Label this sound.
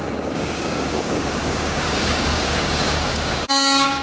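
diesel locomotive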